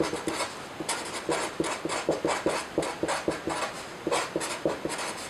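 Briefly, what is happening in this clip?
Felt-tip marker writing on paper: a quick run of short scratchy strokes as words are lettered by hand.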